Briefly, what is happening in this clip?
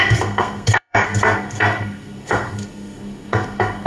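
Kitchen knife slicing an artichoke thinly on a wooden cutting board.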